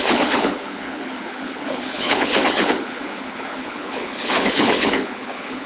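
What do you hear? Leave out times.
Corrugated paperboard partition machine running: a steady hum.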